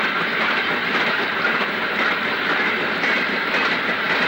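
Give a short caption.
Steam-hauled freight train of 16-ton mineral wagons passing slowly, the wagon wheels clattering irregularly over the rail joints in a steady rumble.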